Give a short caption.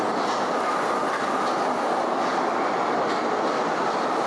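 Steady, loud rushing rumble, like a vehicle in motion.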